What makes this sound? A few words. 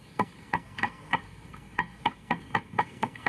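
knife chopping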